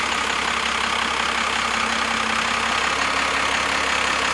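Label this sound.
vehicle engine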